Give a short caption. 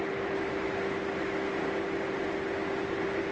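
Steady mechanical drone: a constant mid-pitched hum with a fainter lower hum over a rushing noise, unchanging throughout.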